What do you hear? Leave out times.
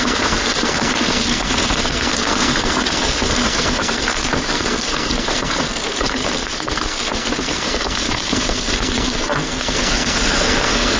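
Full-suspension mountain bike on Maxxis Forekaster 29x2.20 tyres riding rough, rocky trail: a continuous rush of tyre and trail noise, with the bike rattling and knocking many times over the stones.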